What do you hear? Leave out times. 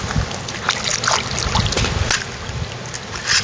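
Shallow creek water sloshing and trickling.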